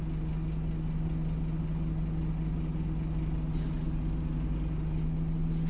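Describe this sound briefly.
Interior of a Scania OmniCity N230UD double-decker bus, its diesel engine running with a steady low hum as the bus moves.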